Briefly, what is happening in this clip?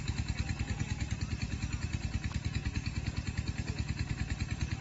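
A small engine idling faintly and steadily.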